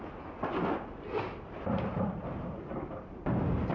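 A few quiet, short knocks and clatters as a hard plastic mineral feeder is handled.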